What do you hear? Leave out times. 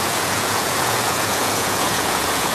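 Whitewater of a waterfall cascade rushing over rocks close by, a steady, even rush of water.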